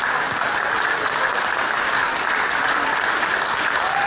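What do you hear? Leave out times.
Audience applauding.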